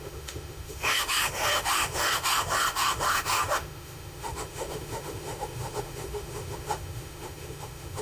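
Fountain pen's medium nib scratching over Tomoe River paper in a quick run of back-and-forth scribble strokes, about three a second, lasting about three seconds. Then come a few faint, light pen ticks.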